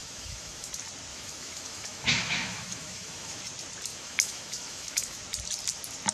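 A macaque eating crunchy green fruit among dry leaves: scattered sharp crackles and one brief rustling burst about two seconds in, over a steady hiss.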